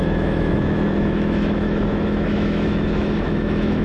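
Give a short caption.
CFMoto ATV engine running under way at a fairly steady speed, its pitch shifting now and then.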